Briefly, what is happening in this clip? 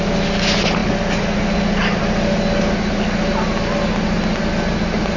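Steady low machine hum.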